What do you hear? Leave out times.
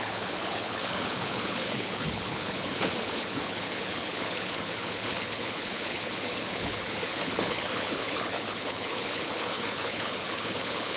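Heavy rain beating steadily on a car's windows and body, heard from inside the car.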